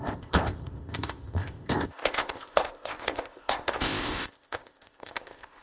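Hand ratchet clicking in quick runs as it slowly backs out the hidden bolt inside a Kia/Hyundai 2.4 balance shaft and oil pump housing. Scattered clicks and a brief scrape follow about three and a half seconds in.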